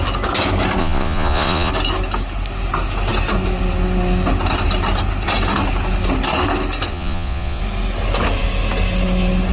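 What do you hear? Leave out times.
JCB 140 tracked excavator's diesel engine running steadily under load as it digs, with a tone that comes and goes as the hydraulics work.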